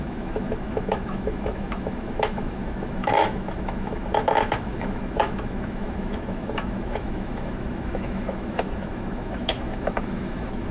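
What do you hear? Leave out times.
Hands handling the parts of a plasma tube kit: scattered clicks, taps and short rattles of a glass tube, plastic clips and wires against a clear acrylic frame, with a few louder clusters. A faint steady low hum sits underneath.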